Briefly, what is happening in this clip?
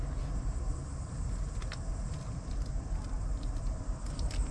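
Outdoor ambience: a steady high insect drone over a low rumble, with light scratches and taps as a kitten moves about.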